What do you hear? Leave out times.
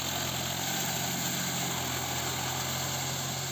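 Farm tractor's diesel engine running steadily under load while it drags a rotary tiller through a flooded, muddy paddy field.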